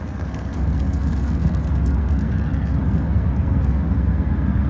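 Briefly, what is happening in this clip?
Amtrak GE Genesis diesel locomotive approaching at slow speed.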